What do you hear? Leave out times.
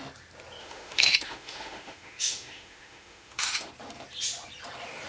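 Crumpled packing paper rustling and crinkling as hands rummage through it inside a large cardboard box.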